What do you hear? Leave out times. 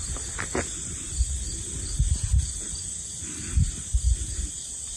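Insects, crickets by their sound, chirping in a steady high trill with regular short chirps over it, joined by occasional low thumps and rumble.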